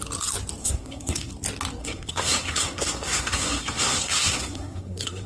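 Sugar-coated popcorn crunching and crinkling as it is picked from a plate beside its plastic packet and chewed, in a run of small irregular crackles.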